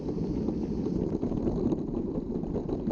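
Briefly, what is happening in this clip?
Mountain bike riding over a rough dirt trail, heard through heavy wind buffeting on the microphone, with a steady run of small rattles and knocks from the bike over the ground.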